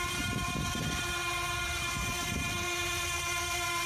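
Steady high-pitched whine of the Air Hogs Mini Storm Launcher's twin small electric motors and propellers in flight, holding one pitch, with low gusts of wind buffeting the microphone.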